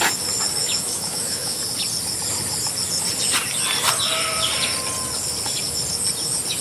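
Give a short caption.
Steady, high-pitched chirring chorus of insects such as crickets, pulsing without a break, with a few sharp clicks and a couple of faint short animal calls.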